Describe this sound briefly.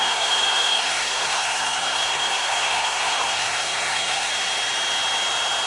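Revlon One-Step Volumizer hot-air brush running on its fan, a steady, loud rush of air with a high whine over it, as it dries and styles hair wound around the brush.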